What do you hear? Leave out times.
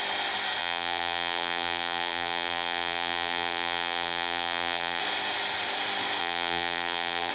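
Whining buzz with many steady tones from a running Zanussi washing machine, coming in spells as its drum motor works.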